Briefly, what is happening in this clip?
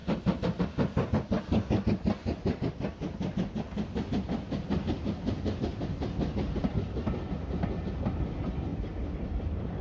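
USATC S160 2-8-0 steam locomotive working hard up a gradient, its chimney exhaust beating in a fast, even rhythm that grows louder as it draws close.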